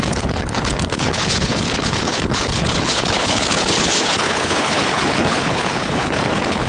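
Strong gale buffeting the camera's microphone: loud, steady wind noise with a low rumble, unbroken throughout.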